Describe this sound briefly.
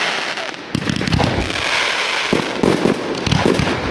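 Display firework shells bursting in quick succession: a rapid run of sharp bangs over a continuous crackling hiss.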